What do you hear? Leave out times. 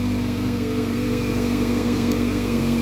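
Kawasaki Z1000 inline-four engine through an aftermarket Hurricane Evolution exhaust, just cold-started.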